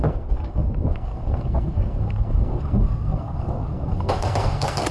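Wind and movement rumble buffeting a body-worn camera's microphone as the wearer runs, with scattered footfall knocks. About a second before the end comes a dense burst of rapid snapping clicks: fast airsoft gunfire.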